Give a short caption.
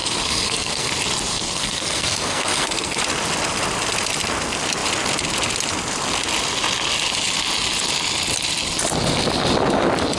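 Wind rushing over the microphone and tyre noise from a bicycle moving fast along the road, with many small rattles and clicks from the bike.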